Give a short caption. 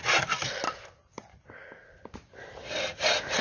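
Agawa Canyon Boreal 21 folding bow saw cutting through a dead stick in quick push-pull strokes, in four bouts with short pauses between them.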